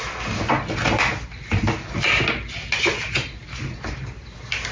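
Tarot cards being handled at a table: faint, scattered soft taps and rustles of cards, with one louder tap about two seconds in.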